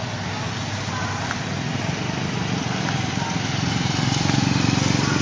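Street traffic with a motorcycle engine passing close, growing louder about four seconds in and easing off near the end.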